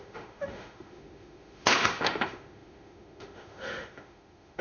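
A sudden sharp crack about two seconds in, made of a few quick strikes that die away within about half a second, and a fainter short sound near four seconds.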